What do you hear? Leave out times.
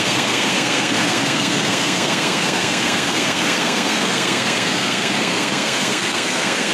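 Ocean surf: waves breaking and washing as a steady, even rush.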